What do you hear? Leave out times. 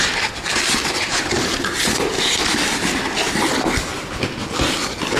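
Cardboard box being handled and its flaps opened: an irregular run of rustles, scrapes and small knocks of cardboard against cardboard.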